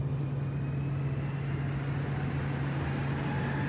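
Montreal metro train running through the station, a faint motor whine slowly rising in pitch over a steady low hum and running noise, growing louder near the end.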